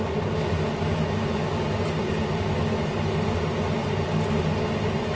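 A steady low mechanical hum that holds an even level throughout.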